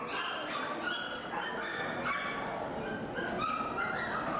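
Many small dogs, poodles, yapping and barking at once: a steady din of short, high-pitched, overlapping yips with no pause.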